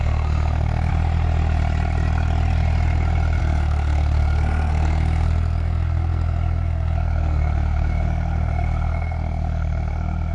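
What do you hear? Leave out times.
Eicher tractor's diesel engine running steadily at a constant, low pitch.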